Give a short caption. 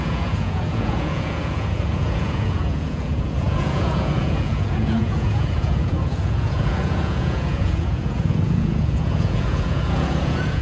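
Busy street ambience: many people talking at once over a steady low rumble of road traffic and engines.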